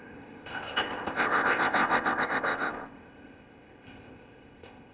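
Wire whisk scraping quickly around the inside of a stainless steel mixing bowl in rapid, even strokes for about two seconds, then a few light clicks of metal.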